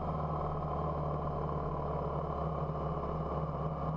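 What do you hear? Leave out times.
Harley-Davidson Softail Heritage's V-twin engine running steadily on the road, heard from the bike.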